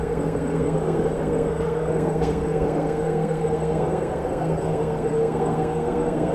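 Robotic patient couch of a particle-therapy treatment room moving under motor power: a steady hum of several held tones that dies down just before the end.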